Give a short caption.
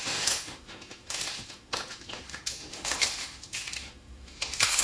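Pokémon card battle box packaging being torn open and crinkled: a long, irregular run of faint rustling and ripping, with sharper tears scattered through.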